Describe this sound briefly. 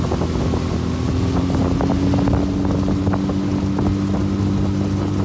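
Honda Big Foot 30 hp four-stroke outboard running at speed with the boat under way.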